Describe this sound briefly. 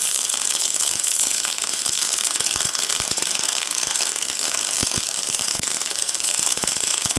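Electric arc welding on steel plate: the arc crackles and sizzles steadily while a weld bead is run, with a constant dense patter of spatter.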